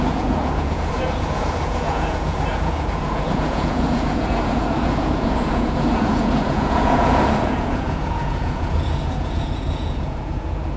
interior train metro subway underground between two stations overground another train passes
above-ground, field-recording, interior, light-rail, metro, overground, subway, train, travel, travelling, underground